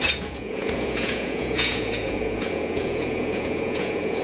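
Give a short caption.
Hammer blows on a steel marking stamp held on hot iron on an anvil: a few separate sharp metallic strikes, with pauses between them.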